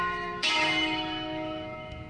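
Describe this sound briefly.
Three church bells (E♭, F and G of a five-bell Veronese-style set) swinging and striking in a repeating round.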